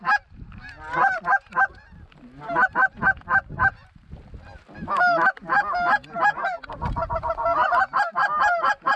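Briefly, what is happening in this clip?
Geese honking in quick, overlapping series.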